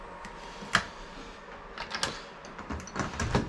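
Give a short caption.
Handling noise: scattered clicks and knocks from painting gear being carried and set about.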